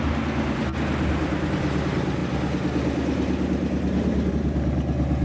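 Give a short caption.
Ford Mustang Shelby GT500 'Eleanor' V8 running at low revs as the car rolls slowly along.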